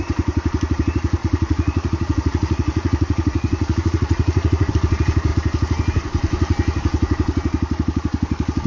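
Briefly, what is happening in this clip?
Small trail motorcycle's engine idling steadily in neutral as the bike coasts downhill on a dirt track, with the tyres crunching over the ground.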